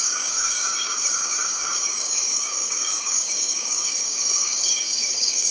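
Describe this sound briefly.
Night insect chorus: crickets and other insects trilling steadily at several pitches at once.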